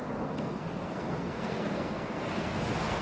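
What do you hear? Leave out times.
Ocean surf breaking and rushing in the shallows, heard close with the camera at water level.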